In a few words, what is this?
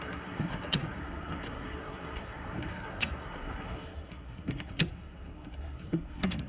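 telescoping pole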